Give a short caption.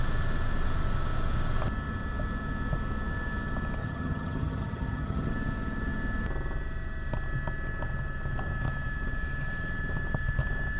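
Helicopter cabin noise.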